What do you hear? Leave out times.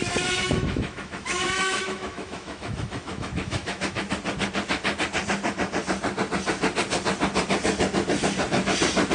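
Ivatt Class 2MT steam tank locomotive No 41241 hauling carriages sounds two short whistles.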